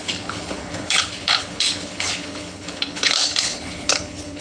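Metal wing nuts and strap clamps being turned and fastened on a filter tank's stainless-steel trolley: a scatter of short, sharp metallic clicks and clinks at irregular intervals.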